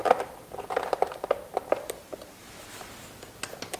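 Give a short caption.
Rubber airbox boots being pushed and twisted onto the carburetor mouths of a Honda CB750.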